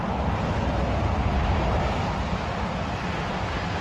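Wind buffeting the microphone: a steady low rumble with a hiss over it.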